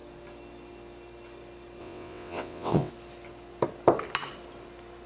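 Metal hand tools clinking and knocking as the needle-nose pliers and soldering iron are pulled away from a helping-hands clamp and set down: a cluster of sharp clinks from about two and a half to four and a half seconds in, over a faint steady hum.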